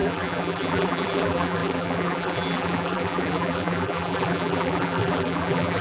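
Steady background hiss, with a dry-erase marker drawing on a whiteboard giving two faint, brief high squeaks about a half and two and a half seconds in.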